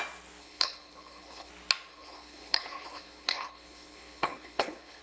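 Chef's knife scraping and tapping chopped garlic off a wooden cutting board into a glass bowl: a series of short, sharp knocks and scrapes at irregular intervals, a little more than one a second.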